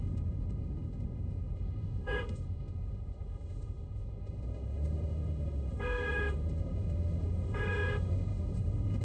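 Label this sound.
car horn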